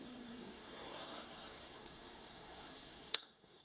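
Clean electric guitar notes ringing out and fading through a Gorilla GG110 solid-state combo amp, then a single sharp click a little over three seconds in, after which the amp's background hum drops away.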